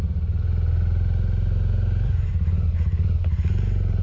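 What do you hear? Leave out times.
A small Suzuki motorcycle's engine pulls away and runs along the road under way. Its pitch climbs as it revs up.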